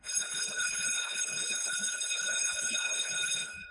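Electric school bell ringing steadily for about three and a half seconds, then cutting off: the morning bell that starts the school day.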